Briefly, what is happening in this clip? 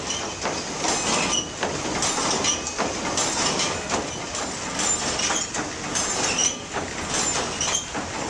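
Water-powered sawmill with wooden gears running: a series of about six sharp, evenly spaced knocks.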